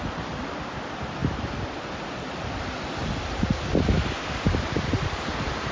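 Wind blowing over the microphone as a steady rush. Low gusts buffet it harder from about three seconds in.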